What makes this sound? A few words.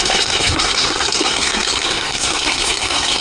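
spring water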